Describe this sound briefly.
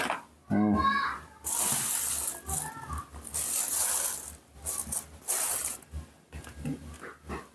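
A small knife cutting and scraping the seeds out of a halved ripe papaya, with a plastic bag crinkling, in a run of short, irregular scraping and rustling strokes.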